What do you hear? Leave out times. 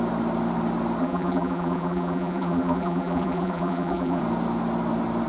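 Steady low electrical hum of running workshop equipment, unchanging throughout.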